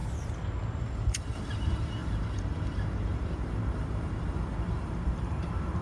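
Steady low outdoor rumble with one sharp click about a second in.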